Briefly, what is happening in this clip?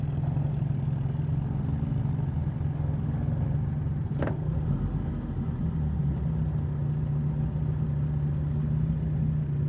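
Antique outboard motor running steadily at cruising speed, pushing a small aluminum boat along, with a constant low drone and a few slight wavers in its pitch.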